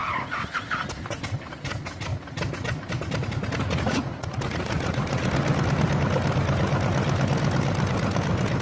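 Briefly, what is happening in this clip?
Continental R-670 seven-cylinder radial aircraft engine cold-starting.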